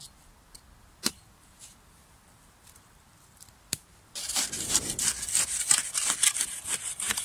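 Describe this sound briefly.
Steel spade chopping and levering into root-filled forest soil.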